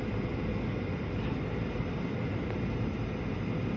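Steady rumble and rush of an airliner's engines and airflow, heard inside the passenger cabin on the approach to landing.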